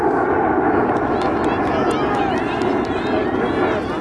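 Indistinct voices of children and onlookers on an open playing field: a steady blur of distant chatter with many short high-pitched calls and shouts over it, and a few faint clicks.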